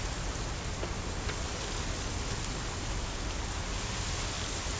Fangyuan Township, Changhua County - The sound of the wind
The sound of the wind, Zoom H6
Changhua County, Taiwan, 4 January, 14:45